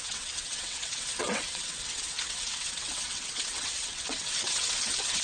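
Chopped onion, carrot and champignon mushrooms sizzling in olive oil in a stainless steel frying pan: a steady frying hiss that grows a little louder near the end, with a few short clicks.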